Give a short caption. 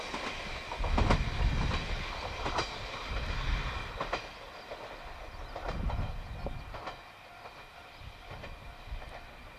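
KiHa 40 diesel railcar running along the line, its wheels clicking over the rail joints.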